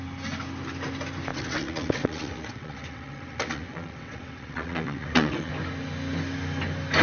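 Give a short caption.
Scrap metal clanking and banging several times as an excavator bucket grabs the load off a trailer, over a diesel engine running steadily.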